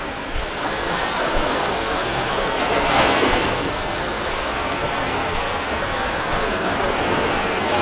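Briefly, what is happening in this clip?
Small waves breaking and washing up the sand at the water's edge.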